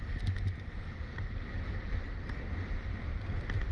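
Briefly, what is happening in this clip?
Wind buffeting a ski camera's microphone on a downhill run, with the hiss of skis sliding over the snow.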